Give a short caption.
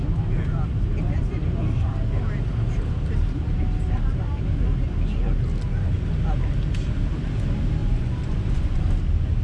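Steady low rumble of a tour bus's engine and tyres on the road, heard from inside the cabin, with passengers talking quietly underneath.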